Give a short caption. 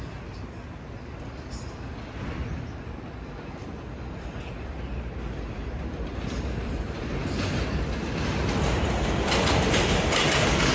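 New York City Subway 4 train running on the rails.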